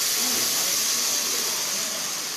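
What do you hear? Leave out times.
Steady background hiss of a room's ambience, with faint indistinct voices now and then.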